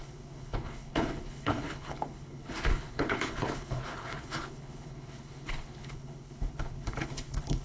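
A spoon and hand working barbecue sauce over ribs in a disposable aluminium foil pan: irregular light clicks and taps of the spoon on the foil, with the sharpest cluster of taps about two and a half seconds in.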